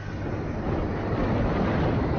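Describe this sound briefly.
Wind buffeting the microphone over the running diesel engine of a Komatsu hydraulic excavator as it swings its boom and bucket.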